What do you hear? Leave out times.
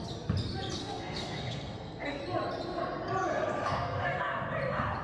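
Indistinct voices of players and spectators in a large gym, with a basketball bouncing on the hardwood court as the game goes on.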